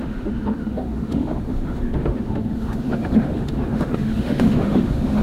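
Steady low rumble of a boat afloat, with wind on the microphone and a few faint light clicks.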